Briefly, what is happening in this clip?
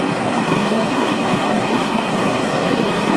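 Homemade venturi propane forge burner, made of pipe with a MIG welding tip as the gas orifice, running at 18 psi.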